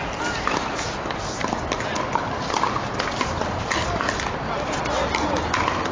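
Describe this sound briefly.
Pickleball rally: sharp pops of paddles hitting the plastic ball, repeated at irregular intervals and mixed with more distant pops from neighbouring courts, over steady background chatter of players and spectators.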